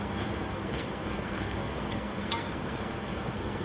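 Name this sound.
tumbler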